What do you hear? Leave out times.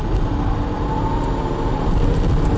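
Škoda Rapid 1.2 TSI's turbocharged four-cylinder petrol engine heard from inside the cabin while driven hard, its pitch climbing and dropping in steps as it revs through the gears, over steady low road and tyre rumble.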